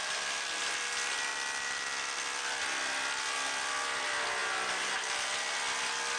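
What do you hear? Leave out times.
Thickness planer cutting a timber board: a loud, steady whine with the rush of the cutter head through the wood.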